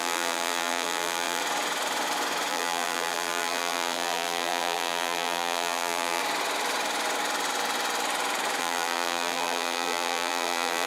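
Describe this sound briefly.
Small engine of a crawler-tracked pest-control sprayer running steadily at close range as the machine travels on its tracks.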